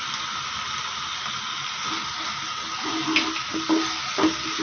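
Chopped onions sizzling steadily in hot oil in a stone-coated wok. From about two seconds in, a wooden spatula stirs and scrapes through them in short strokes.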